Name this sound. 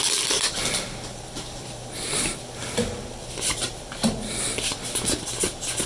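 booster pack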